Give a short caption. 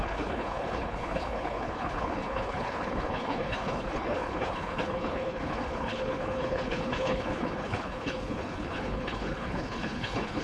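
Long express passenger train running past and away, with a steady rolling rumble and wheels clicking over the rail joints.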